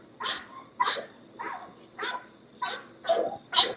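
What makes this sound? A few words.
dog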